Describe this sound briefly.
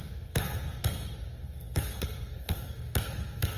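Basketball dribbled hard on a hardwood gym floor in a low in-and-out scissors dribble drill.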